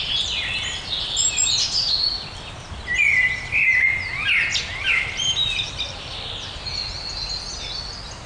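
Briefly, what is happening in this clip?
Wild forest songbirds singing and chirping, many short quick notes from several birds throughout, over a steady low background rumble.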